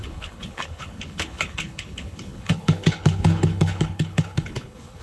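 Clicks and knocks of metal feed cans and plastic bee package boxes being handled. About halfway through, a low hum with a rapid pulse sounds for about two seconds and is the loudest thing.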